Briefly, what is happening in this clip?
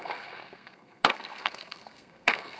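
An axe chopping through thin ice at the edge of shallow water.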